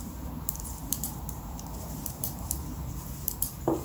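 Knitting needles clicking lightly and irregularly as stitches are worked, faint.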